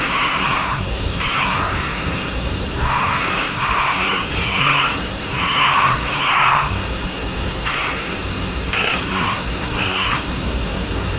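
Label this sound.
frog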